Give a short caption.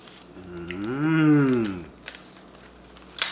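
Cooked crab shells being cracked and snapped apart.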